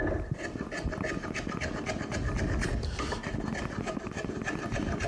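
Spokeshave shaving facets on a wooden spoon handle: a quick run of short scraping cuts, one stroke after another.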